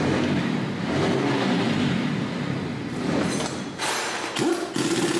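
Handheld pneumatic tool running in spurts as it drives the screws of a 70cc motorcycle engine's side cover, with two sharp, high runs near the end.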